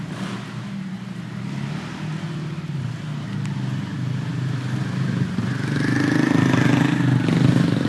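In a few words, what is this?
4x4 engine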